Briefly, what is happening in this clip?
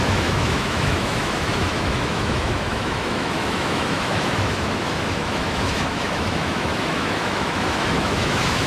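Whitewater rapids rushing and splashing steadily around the bow of an inflatable raft running through them.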